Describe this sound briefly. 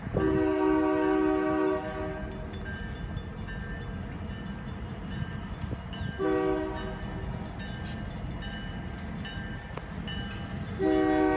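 Union Pacific diesel freight locomotive's multi-chime air horn sounding four blasts for a grade crossing.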